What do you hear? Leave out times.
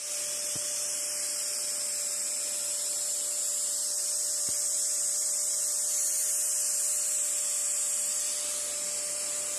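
Vacuum cleaner running steadily with a high airy whine and a constant hum, its hose nozzle sucking at a cat's fur.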